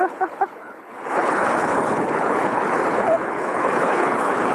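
Boston terrier letting out a quick run of about four short yaps at the start, then shallow surf washing in with wind buffeting the microphone.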